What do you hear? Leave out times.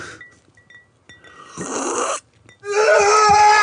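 A man screaming in rage, wordless. Breathy gasping huffs come first.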